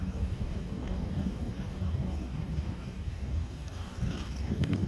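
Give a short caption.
Steady low outdoor rumble, like wind on the phone's microphone, over a faint low hum.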